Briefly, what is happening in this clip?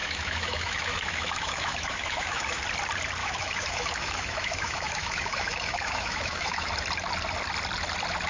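Small woodland creek running over rocks: a steady rush and trickle of shallow water that grows gradually louder.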